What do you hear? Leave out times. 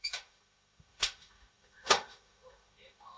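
Four sharp knocks or clicks.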